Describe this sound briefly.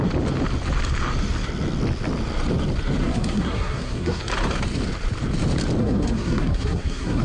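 Mountain bike descending a rough dirt trail at speed: tyre roar over dirt and rock, frame and drivetrain rattling, and a few sharp knocks, with wind on the microphone.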